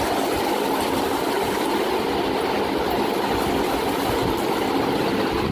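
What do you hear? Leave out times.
A steady rushing noise, even throughout, while mango drink is poured from a steel bowl into a glass and back.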